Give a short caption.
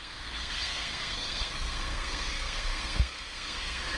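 Go-kart engine running hard at racing speed, mixed with heavy wind rush on the onboard microphone.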